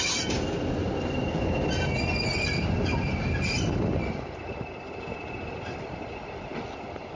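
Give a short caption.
English Electric Class 20 diesel locomotive running loud at close quarters, its engine noise broken by several short, high wheel squeals.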